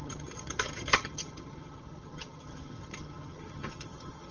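Scissors snipping through cardstock, trimming excess paper off a card front: a few short, sharp snips in the first second and a half, the loudest about a second in, then fainter scattered clicks and paper handling.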